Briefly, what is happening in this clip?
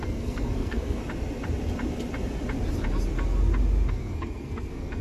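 Low, steady rumble of a 2020 Freightliner Cascadia's idling engine heard inside the sleeper cab.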